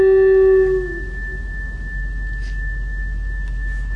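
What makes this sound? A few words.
flute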